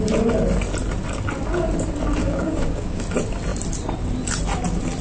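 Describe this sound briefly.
Close-miked eating sounds: wet chewing and lip smacks.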